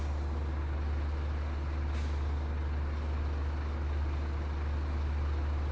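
Scania truck's diesel engine idling steadily. A short hiss of released air right at the start, and a fainter one about one and a half seconds in.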